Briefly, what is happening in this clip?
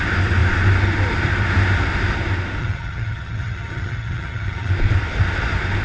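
Wind buffeting an action camera's microphone while riding fast downhill, mixed with the rushing scrape of edges on packed snow.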